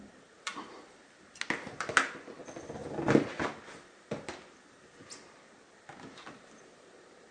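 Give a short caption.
Small clicks, taps and rubbing as hands handle a riflescope in its rings on a scope mount.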